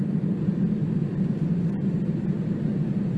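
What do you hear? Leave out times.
Jet airliner cabin noise in flight: a steady, low, even drone with no changes.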